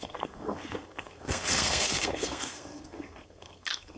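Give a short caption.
Close-miked chewing of a soft zucchini fritter: wet mouth smacks and small clicks.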